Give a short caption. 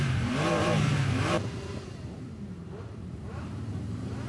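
Several motorcycle engines revving, their pitch climbing and falling again and again.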